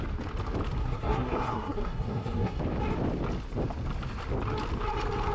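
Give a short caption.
Mountain bike descending a rough trail: constant wind buffeting on the microphone with the rattle and knocking of tyres and frame over rocks and gravel.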